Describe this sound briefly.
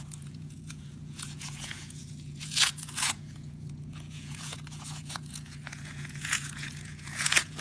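Hands tearing open a mailing package and rustling the packaging.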